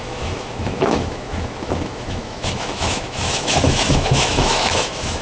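Rustling and swishing of a toddler's puffy nylon winter jacket as she moves and shakes about, a run of quick rustles from about two and a half seconds in to about five seconds, after a single short knock about a second in.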